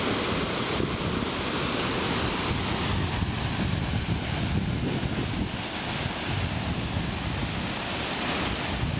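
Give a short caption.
Steady rush of a tall waterfall pouring into a pool.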